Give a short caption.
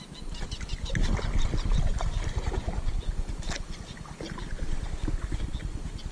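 Knocks, clicks and rubbing from handling gear on a plastic fishing kayak.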